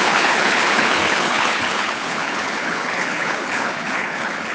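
Large seated audience applauding, a dense steady clapping that slowly dies down near the end.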